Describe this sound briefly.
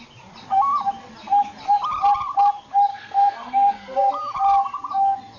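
Zebra dove (perkutut) cooing.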